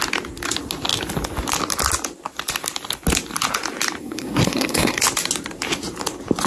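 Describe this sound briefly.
Crinkling and crackling of packaging handled by hand for ASMR, in irregular bursts of sharp crackles and rustles.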